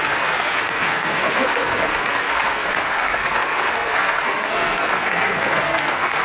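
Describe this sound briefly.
Concert audience applauding steadily, a dense, unbroken clatter of many hands clapping.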